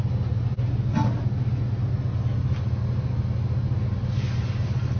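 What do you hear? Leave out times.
Steady low machine hum of kitchen equipment, with faint background voices and a few light clicks.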